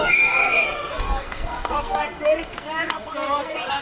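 Spectators and players shouting during play, several voices overlapping in short calls, with one held high call near the start.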